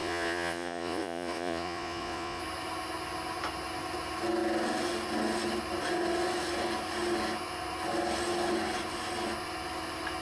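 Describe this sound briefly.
Wood lathe motor running steadily while a turning tool cuts the spinning wood, the scraping, rasping cut coming and going in bursts.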